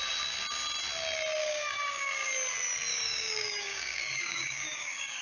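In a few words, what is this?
power drill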